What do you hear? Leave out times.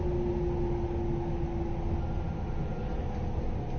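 Running noise heard inside the passenger car of an MTR East Rail Line R-Train electric multiple unit. A steady low rumble of the train under way is joined by a faint whine that slowly falls in pitch.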